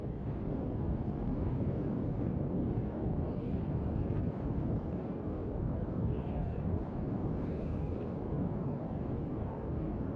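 Steady low outdoor ambience rumbling evenly, with a few faint high chirping calls about three and a half, six and seven and a half seconds in.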